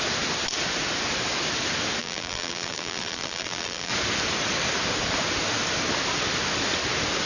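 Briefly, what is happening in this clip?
Steady even hiss of outdoor background noise.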